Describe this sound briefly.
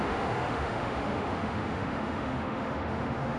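Slow road traffic passing, among it a Bugatti Veyron's W16 engine running at low revs with tyre noise.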